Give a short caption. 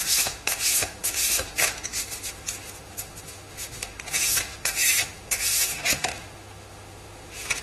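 A deck of oracle cards being shuffled by hand.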